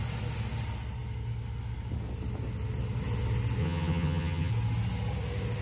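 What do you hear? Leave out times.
Diesel-electric locomotive heard from inside the cab while it runs at speed: a steady low engine drone under the rumble of wheels on the rails.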